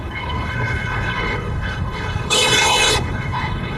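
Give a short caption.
Car horns honking over the low rumble of a car's cabin while driving.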